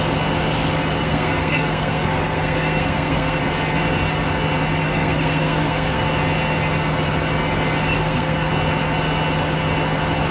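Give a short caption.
Steady low machine hum with a few faint steady tones above it, from the equipment running in a catheterisation lab.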